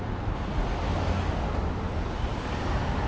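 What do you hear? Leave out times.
Street traffic heard from a moving bicycle: passing cars' engines and tyres over a steady low rumble on the action camera's microphone.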